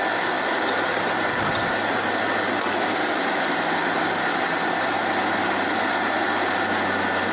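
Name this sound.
hammer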